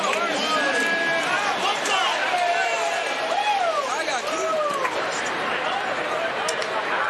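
Several men's voices shouting and whooping over one another as a baseball team cheers in the dugout, with a low crowd murmur underneath.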